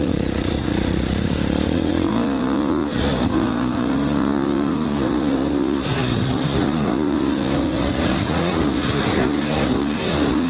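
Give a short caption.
Motocross dirt bike's engine, heard from the rider's helmet, revving up and down continually through corners and straights.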